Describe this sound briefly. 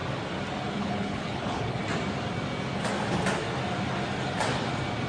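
Steady machinery hum of a steel pipe mill, with occasional sharp metallic knocks and clanks.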